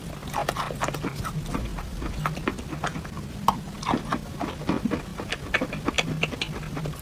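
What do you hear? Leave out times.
A person biting and chewing a lump of chalk close to the microphone.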